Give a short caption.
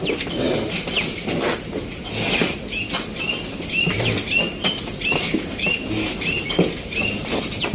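A young calf's hooves tapping and scuffing irregularly on a concrete shed floor as it is led on a tether.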